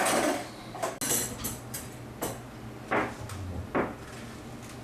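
Cutlery rattling in an open kitchen drawer and dishes clinking: a short rustle at the start, then a string of separate clinks and knocks.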